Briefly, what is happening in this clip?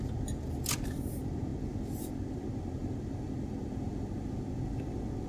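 Car driving slowly, heard from inside the cabin: a steady low rumble of engine and tyre noise, with a few faint clicks.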